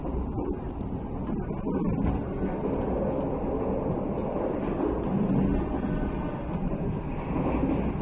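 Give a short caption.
KA Sancaka passenger train running at speed, heard from inside the coach: a steady rumble of wheels on rails with occasional sharp clicks.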